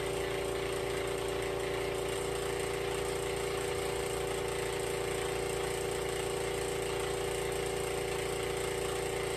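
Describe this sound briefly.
Steady mechanical hum of a running machine, unchanging throughout.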